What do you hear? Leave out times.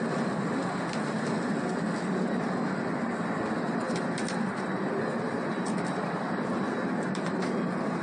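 Stretch-wrap machine running steadily as it wraps machine stretch film around a load of bricks: a constant mechanical drone, with a few sharp clicks.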